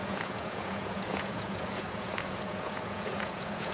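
Slow footsteps, about one step a second, with faint short high chirps between them.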